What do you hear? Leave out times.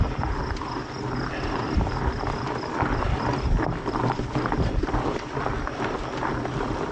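Surly Ice Cream Truck fat bike's 4.8-inch tyres rolling over a dirt trail, with many short knocks and rattles from the bike as it goes over rocks and roots. Wind noise on the microphone runs under it.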